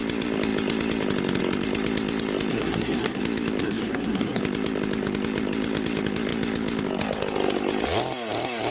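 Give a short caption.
Farmertec Holzfforma G660 two-stroke chainsaw idling after a cold start.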